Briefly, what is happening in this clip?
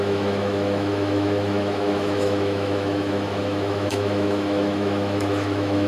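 A steady mechanical hum with an even hiss under it, with a few sharp clinks of a metal spoon against a ceramic plate.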